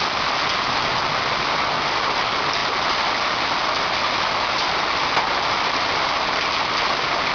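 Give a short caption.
Heavy thunderstorm rain mixed with hail, falling in a steady, dense hiss. A few sharp clicks of hailstones striking hard surfaces stand out.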